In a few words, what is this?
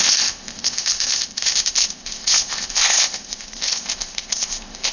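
card wrapper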